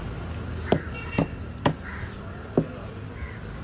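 A knife chopping through yellowfin tuna and striking the wooden cutting board, four sharp chops in quick succession, with crows cawing in the background.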